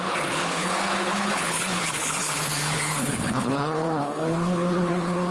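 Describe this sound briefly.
Rally car engine at full throttle on a gravel stage.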